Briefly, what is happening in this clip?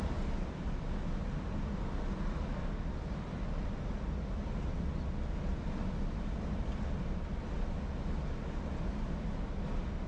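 Scania S500 truck's 13-litre straight-six diesel running steadily on the move, with road noise, as a low, even drone.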